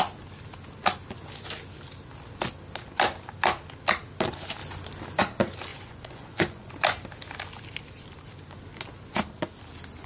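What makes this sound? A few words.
slime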